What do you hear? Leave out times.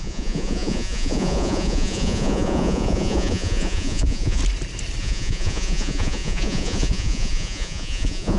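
Wind rushing over the camera's microphone as a YT Capra mountain bike descends a dirt trail at speed, with its tyres rumbling on the dirt and the bike clattering over roots and bumps, including a few sharp knocks.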